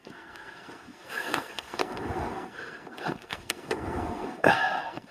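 A man breathing hard in irregular puffs from heavy exertion while pushing a snowmobile along a wooden plank ramp, with a few short knocks of the sled on the boards in the second half.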